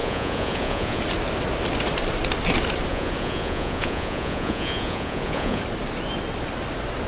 Royal National Park, NSW, Australia - Leaving my microphone in the coastal forest at dusk
Packing away my gear, making sure every thing was set-up right and also being bit by a large march fly.
Recorded with an AT BP4025 into a Tascam Dr-680.
BixPower MP100 was used as an external battery, it still had about half it's battery life left when I picked it up the next morning.
Lilyvale NSW, Australia, 28 September 2014